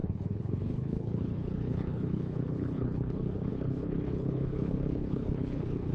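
Yamaha maxi-scooter engine running at low speed with a steady drone, its pulsing beat in the first second smoothing out after that.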